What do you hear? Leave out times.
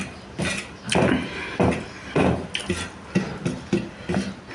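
Fingers mixing and squeezing rice and curry on a steel plate.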